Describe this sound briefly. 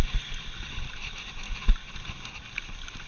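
Mountain bike riding fast down a dirt trail: the tyres rumble over the ground, and the bike rattles with frequent irregular knocks and thuds as it jolts over bumps and roots.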